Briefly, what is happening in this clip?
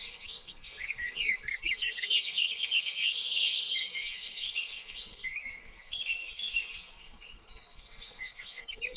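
A dense chorus of songbirds singing, with many overlapping high chirps and trills.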